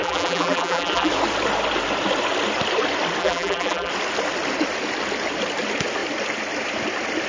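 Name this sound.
stream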